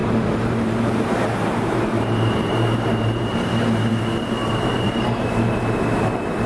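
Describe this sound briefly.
R160A subway train with Alstom ONIX propulsion pulling into the station and rolling past along the platform: a steady, loud rumble of wheels on rail under a low motor hum.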